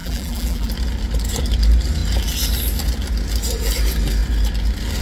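Light rustling and small clicks, typical of handling a food wrapper, over a steady low hum in a car cabin.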